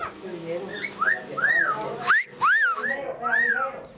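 Amazon parrot saying "Pacho" right at the start, then whistling a run of about six short notes, each rising and then falling in pitch.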